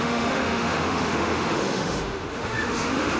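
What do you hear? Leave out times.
XCMG LW300FN wheel loader's diesel engine working hard, its pitch rising and falling again and again as the machine pushes into a sand pile and raises its loaded bucket. Several short hisses come and go over it.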